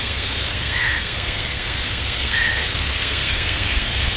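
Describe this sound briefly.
Wind through a tree's leaves, a steady rustling hiss with low rumbling buffeting of the microphone.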